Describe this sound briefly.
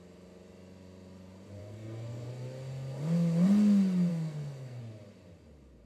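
2007 Hyundai Tiburon GS's 2.0-litre DOHC four-cylinder engine held at a steady raised speed near 3,000 rpm.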